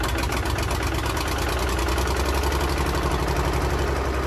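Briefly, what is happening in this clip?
Gardner 3LW three-cylinder marine diesel engine running steadily just after starting.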